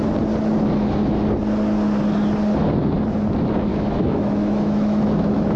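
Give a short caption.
Yamaha GP1800R SVHO personal watercraft under way at a steady cruise, its supercharged four-cylinder engine holding an even pitch that wavers briefly a few times. Wind rushes over the microphone throughout.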